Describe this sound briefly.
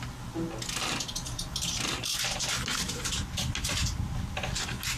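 Handling noise from a Happymodel Mobula7 micro quadcopter.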